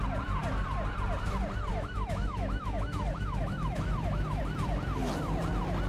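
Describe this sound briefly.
Police siren in a fast yelp.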